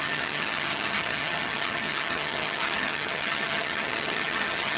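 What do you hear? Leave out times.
Automatic horizontal hydraulic baler for waste paper running.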